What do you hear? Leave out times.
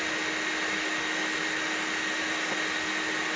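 Shop vacuum running steadily, used as a bee vacuum with its hose against comb covered in bees, a continuous rushing noise with a steady hum and a higher whine.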